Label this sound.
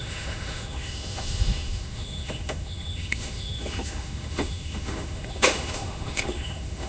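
clicks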